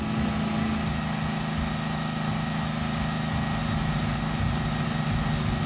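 Grand Prix hydroplane's supercharged alcohol racing engine running hard and steady at a constant speed, loud and dense, heard close up from inside the engine compartment.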